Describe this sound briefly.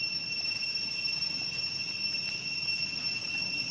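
Insects, likely cicadas, droning as one steady high-pitched whine that does not change.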